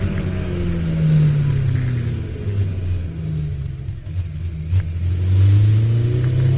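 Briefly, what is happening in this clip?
Honda CBR1100XX Super Blackbird's inline-four engine under way.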